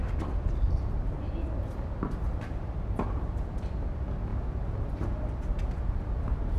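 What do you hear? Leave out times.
Tennis balls struck by rackets and bouncing on a hard court during a doubles rally.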